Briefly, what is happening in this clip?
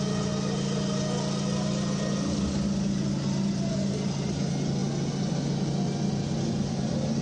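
Engine of a large passenger launch running steadily under way: a loud, even drone that holds the same pitch throughout.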